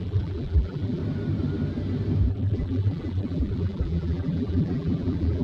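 A car driving at steady speed: a continuous low rumble of engine and tyres.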